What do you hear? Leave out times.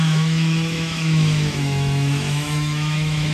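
Small engine of a grass-cutting machine running steadily.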